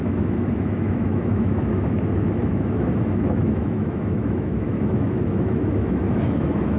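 Vehicle engine and tyre noise heard from inside the cabin while driving at a steady speed, a continuous low hum.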